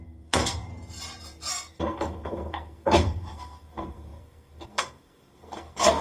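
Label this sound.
hammer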